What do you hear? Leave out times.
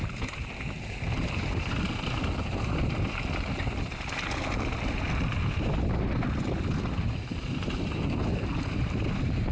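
Mountain bike ridden down a dirt bike-park trail, heard as wind buffeting the microphone over a steady rumble of tyres and bike, with scattered knocks from bumps along the way.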